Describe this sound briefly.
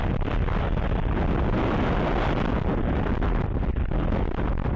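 Wind buffeting a body-worn camera's microphone during a downhill ski run.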